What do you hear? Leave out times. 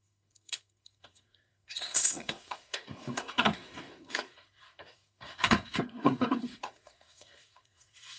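Hard objects clinking and clattering as they are handled on a workbench, in two busy bursts.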